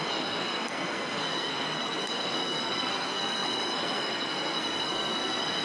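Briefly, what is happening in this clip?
Steady chorus of tropical insects: two continuous high-pitched tones over an even hiss, unchanging throughout.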